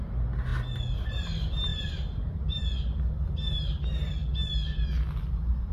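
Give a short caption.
Small birds chirping.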